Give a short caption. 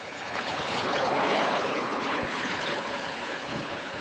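A vehicle passing at speed on the road.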